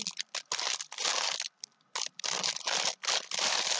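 Clear plastic packaging crinkling in short, irregular bouts as it is handled and pulled at.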